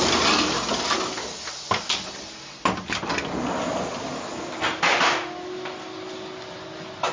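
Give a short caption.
Interior sliding doors between train carriages opening and closing: three longer rushes of door movement, with sharp clicks and knocks in between.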